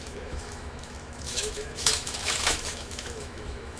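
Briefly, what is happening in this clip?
Trading cards and a foil pack wrapper being handled and sorted.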